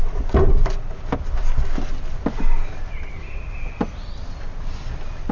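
A string of irregular knocks and clunks, about eight of them, the loudest about half a second in, as things are handled and moved about in the van.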